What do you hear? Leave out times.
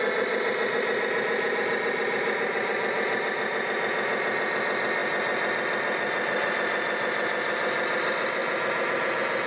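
Diesel engine sound of scale RC construction models, a steady drone at idle from the Liebherr crawler loader as it climbs onto the lowboy trailer. It is evenly loud throughout.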